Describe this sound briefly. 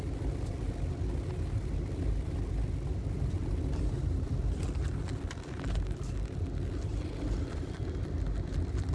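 Steady low rumble of a moving car heard from inside its cabin while driving.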